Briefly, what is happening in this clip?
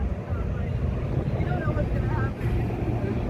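Steady low drone of a trailer-mounted diesel generator running, with faint chatter from people waiting in line.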